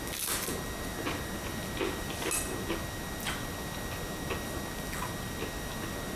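A sharp crunch as a hummus-spread cracker is bitten, followed by a string of faint, irregular clicks and crunches from chewing and from a knife scraping in a plastic hummus tub.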